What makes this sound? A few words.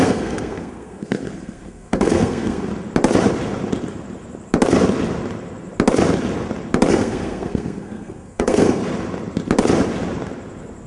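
firework cake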